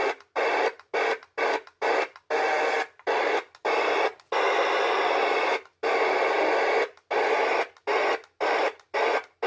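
Static and hiss from a CB radio's speaker with no voice on the channel, cutting in and out in about twenty short bursts. Two longer stretches of a second or more come near the middle.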